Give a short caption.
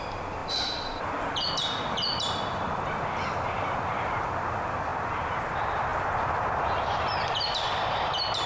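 Birds chirping in short, high calls that come in clusters, over a steady background hiss.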